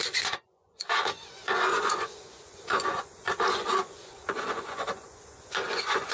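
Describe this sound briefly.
Hand tools and metal parts of a Sturmey-Archer S5C internal gear hub clicking, scraping and rubbing as the greasy hub is taken apart, in irregular bursts over a faint steady hum, with a few short dead-silent breaks.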